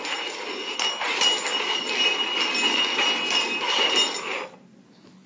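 Three metal cups being shuffled across a wooden floor: a continuous scraping with a metallic ringing and small knocks, stopping suddenly about four and a half seconds in.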